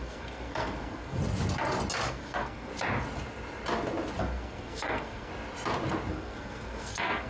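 Knife cutting carrot on a wooden cutting board: about ten separate knocks of the blade striking the board, roughly one a second and unevenly spaced.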